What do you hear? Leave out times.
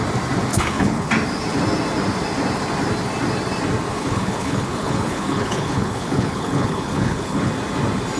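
GUR-IS PS-ROLL 420 bag-making machine running, sealing and perforating polyethylene film into bags on a roll: a steady mechanical noise with a few sharp clicks and knocks at irregular intervals.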